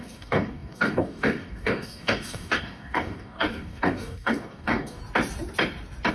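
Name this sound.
hammer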